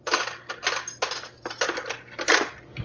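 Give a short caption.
Cutlery clinking and clattering as a fork is picked out: a dozen or so short, sharp clinks.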